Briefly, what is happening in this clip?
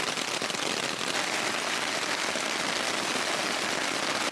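Heavy rain hammering down on waterproof nylon, a tent fly and a rain hood close by: a dense, crackling patter of drops.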